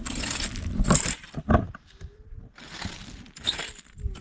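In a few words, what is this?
rake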